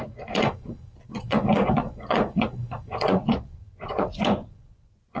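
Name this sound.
spanner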